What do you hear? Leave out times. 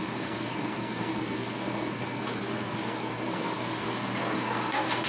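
Food sizzling on a hot teppanyaki griddle, a steady frying hiss over restaurant background noise.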